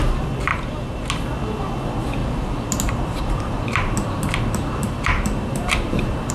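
Computer keyboard keys and mouse buttons clicking: irregular single clicks, a dozen or more, spaced from under half a second to over a second apart, as bones are extruded and placed in Blender with the E and G shortcuts.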